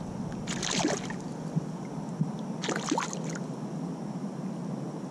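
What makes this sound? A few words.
water splashing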